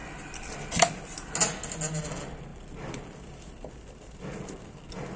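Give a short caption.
Small metallic clicks and taps of a precision screwdriver working in the top of a Dupont L1 lighter.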